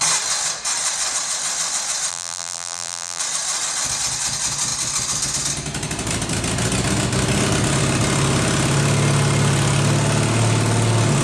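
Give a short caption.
1974 Case 646 garden tractor's engine being started: two knocks.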